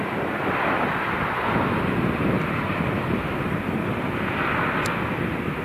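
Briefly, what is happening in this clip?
Jet engines of an Airbus A321 airliner.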